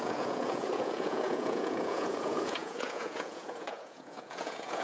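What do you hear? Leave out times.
Skateboard wheels rolling over rough sidewalk pavement with a steady gritty roar, broken several times by sharp clacks of the board's tail popping and the board landing during flatground tricks.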